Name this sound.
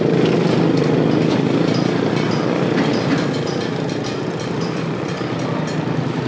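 engine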